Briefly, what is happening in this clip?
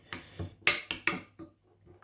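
Metal spoon stirring a thick yogurt-and-spice marinade in a ceramic bowl: irregular clinks and scrapes of the spoon against the bowl.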